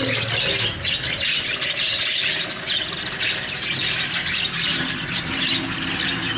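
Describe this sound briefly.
A colony of budgerigars chattering, a steady stream of quick high chirps from many birds at once.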